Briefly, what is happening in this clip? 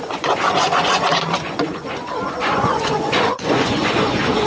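Chickens clucking and calling.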